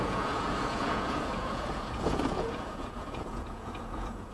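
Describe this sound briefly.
Steady road and engine noise heard from inside a moving vehicle's cab.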